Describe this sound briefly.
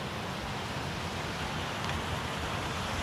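Steady rushing of Sathodi Falls' water pouring over rock, growing slightly louder.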